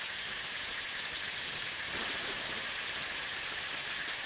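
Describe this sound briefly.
ProInert inert-gas fire suppression system discharging, a 300-bar gas cylinder let down to 42 bar through its valve: a steady, high hiss of gas rushing into the room, making a lot of noise.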